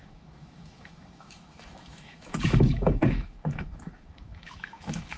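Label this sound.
boat handling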